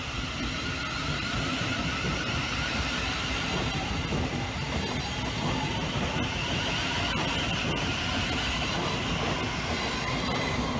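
Thameslink Class 700 electric multiple unit pulling away along the platform, its traction motors whining in rising tones over steady wheel-on-rail noise with light regular clicks.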